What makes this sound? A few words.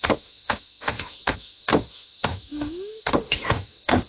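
chopping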